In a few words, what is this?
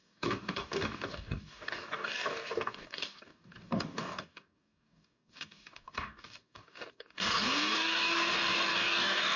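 electric grinder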